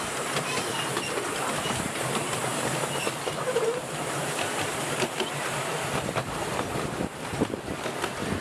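Miniature steam railway train running on 7¼-inch-gauge track, heard from a passenger carriage: a steady rumble of the carriages with many short clicks and rattles from the wheels on the rails.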